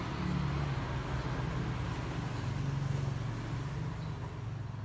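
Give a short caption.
A steady low rumble of a running vehicle engine, without a break.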